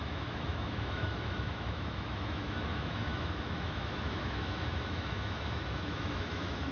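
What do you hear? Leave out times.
Steady low machinery rumble on an enclosed ferry car deck, with a faint steady hum over it, as a car rolls slowly forward.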